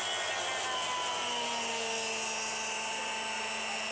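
Mafell milling machine, a hand circular saw body fitted with a 60 mm-wide cutter head, running on its guide rail and milling a 4 cm tenon into a timber beam. A steady, loud motor whine with the noise of the cutter biting wood, shifting slightly in pitch as the load changes.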